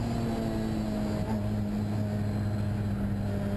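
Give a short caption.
Race-prepared EG Honda Civic's 1.8-litre four-cylinder engine, heard from inside the cabin, revving hard under load.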